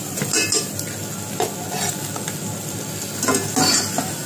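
Potato vadas sizzling in hot oil in a steel kadhai while a perforated steel skimmer clinks sharply against the pan several times as the fried vadas are lifted out.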